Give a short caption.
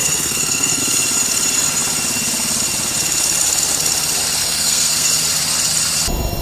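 UH-60 Black Hawk helicopter.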